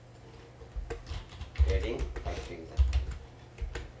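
Computer keyboard typing: irregular key clicks while CSS is being entered, with a brief spell of low voice about two seconds in.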